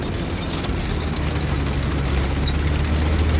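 Low, steady rumble of approaching tank engines from a war drama's soundtrack, growing gradually louder.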